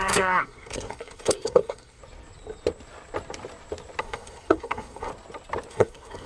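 A cow moos once, ending about half a second in, then a run of irregular light clicks and taps follows.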